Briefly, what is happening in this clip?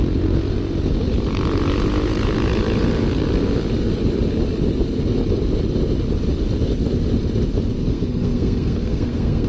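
Single-cylinder four-stroke dual-sport motorcycle engine running hard on a winding road, its revs rising and falling again and again through the bends and gear changes, over a heavy low rumble of wind on the bike-mounted microphone.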